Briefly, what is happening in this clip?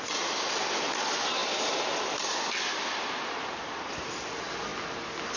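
A tennis ball being hit and bouncing on an indoor court.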